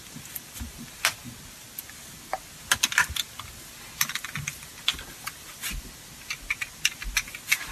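Irregular light clicks and taps of small objects being handled, with sharper clicks about a second in and around three seconds in.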